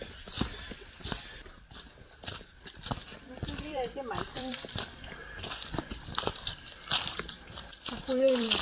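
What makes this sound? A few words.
footsteps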